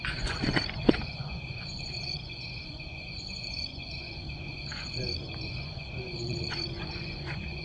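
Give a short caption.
Insects chirping steadily in a chorus at several high pitches.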